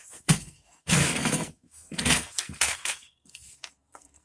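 Hand tiller with metal tines clattering and clinking against tools and gear as it is pulled out of a cluttered shed: a string of knocks and scrapes, the longest about a second in.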